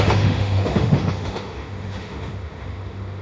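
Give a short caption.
JR Shikoku 2700 series diesel limited express train passing close by at speed, its wheels clattering over the rail joints.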